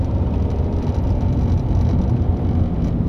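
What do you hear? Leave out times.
Car driving, heard from inside the cabin.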